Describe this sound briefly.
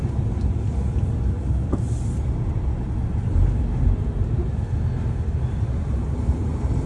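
Heavy goods lorry driving, heard from inside its cab: a steady low rumble of diesel engine and road noise.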